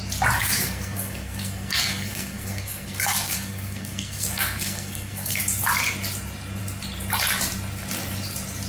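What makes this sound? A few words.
water splashing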